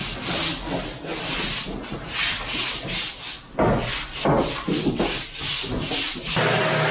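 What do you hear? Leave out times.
Long-handled scrub brush scrubbing wet stamped concrete to rinse off liquid release residue.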